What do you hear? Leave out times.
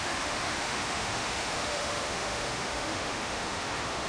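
Steady, even rushing of falling water, typical of the Cloud Forest conservatory's tall indoor waterfall.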